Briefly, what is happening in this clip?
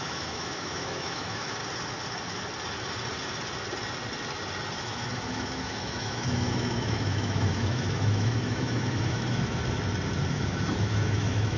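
Powered motorcycle loading deck on a pickup truck running steadily as it tilts and draws the bike up onto the bed.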